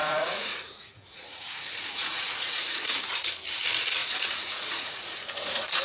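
Wooden template board scraping around a damp sand mould, a continuous gritty rasp as excess sand is shaved off to bring the form to shape. A brief bit of a man's voice at the very start.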